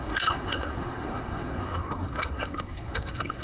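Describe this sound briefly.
Scattered light metallic clinks and taps of a screwdriver and bolt against the bike frame as a flat-headed bolt is screwed in to hold a battery tray.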